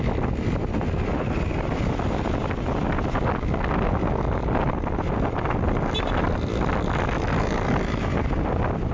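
Steady wind rush buffeting the microphone while riding a Yamaha NMAX scooter, with road and engine noise underneath.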